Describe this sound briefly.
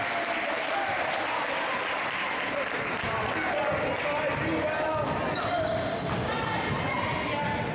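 Basketball bouncing on a hardwood gym floor during play, with players and spectators calling out and shouting, echoing in a large gym.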